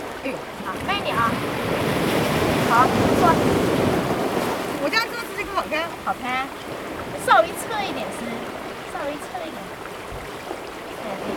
磯崎村, Fengbin Township - Small pier
Small pier, Sound of the waves, Very Hot weather
Zoom H2n MS+XY